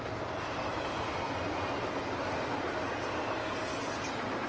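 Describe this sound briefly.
CSX double-stack intermodal freight train passing at speed.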